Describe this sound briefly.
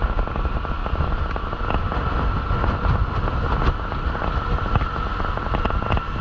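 Motorcycle riding along a road, heard from a handlebar-mounted camera: a steady low rumble of wind buffeting the microphone over the engine and road noise, with a steady high-pitched whine.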